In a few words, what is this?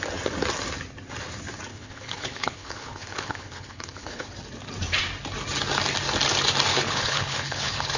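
paper bag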